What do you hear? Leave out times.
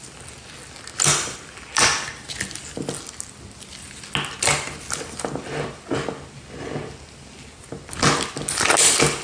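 Hands squeezing and kneading clear slime mixed with foam beads and pom-poms: sticky crackling and squelching with irregular sharp pops.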